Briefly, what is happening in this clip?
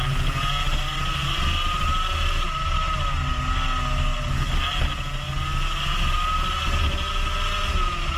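Rotax Junior Max 125 cc two-stroke kart engine heard onboard at racing speed, its pitch climbing hard on the straights and falling away each time the driver brakes for a corner.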